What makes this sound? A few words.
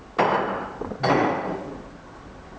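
knock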